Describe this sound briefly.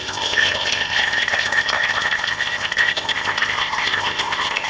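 Methylated spirit (denatured alcohol) being poured from a bottle into a Trangia spirit burner, a steady splashing, glugging pour with a faint tone that rises slowly as the burner fills.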